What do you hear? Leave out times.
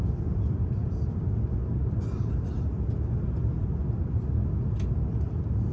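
Steady low roar inside the cabin of an Airbus A350-941 during the approach: the Rolls-Royce Trent XWB engines and rushing airflow heard from a window seat. A few faint clicks stand out over it.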